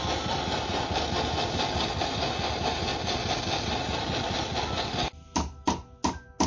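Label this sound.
gas torch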